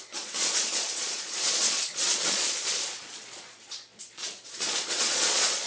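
Irregular rustling and scuffling noise that swells and fades in waves of about a second, with small clicks and no calls.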